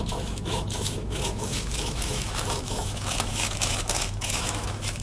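Scissors cutting through thin tissue paper, the paper crinkling and rustling as it is held and fed: an irregular run of snips and crackles.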